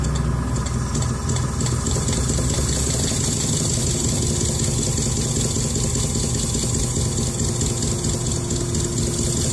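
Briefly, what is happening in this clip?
Holzapfel CH110 twin-cylinder model marine steam engine running on compressed air.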